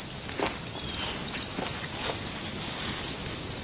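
Chorus of insects trilling, a steady high-pitched, finely pulsing drone that does not let up, with a few faint taps.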